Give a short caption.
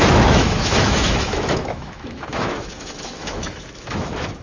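A crash with glass shattering.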